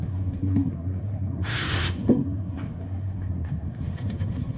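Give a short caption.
Handling of a rubber-banded iPhone XR on a silicone repair mat.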